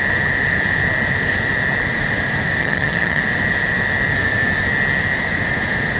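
Steady night-time chorus of forest creatures: one unbroken high-pitched trill, over a low even hiss.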